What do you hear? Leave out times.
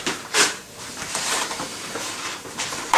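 Handling noise from a full-face motorcycle helmet as its interior padding is pulled out: rustling with irregular sharp plastic clicks and knocks.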